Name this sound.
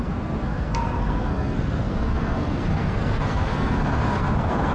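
traffic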